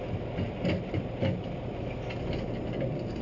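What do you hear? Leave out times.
Steady motor hum from the trout-stocking truck, its engine or tank aerator running, with about half a dozen sharp knocks and clanks as the discharge pipe is handled.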